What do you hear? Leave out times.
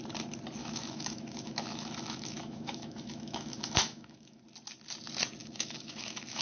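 Cellophane shrink-wrap being torn and peeled off a DVD case, crinkling on and off.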